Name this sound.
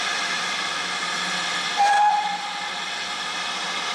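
steam locomotive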